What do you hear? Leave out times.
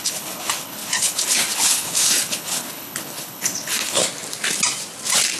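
Two dogs tugging on a toy between them: a string of short, irregular noisy rustles and snuffles, with a brief high squeak now and then.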